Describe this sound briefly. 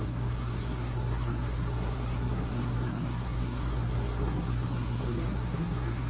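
Steady low mechanical hum of a running motor, unchanging throughout.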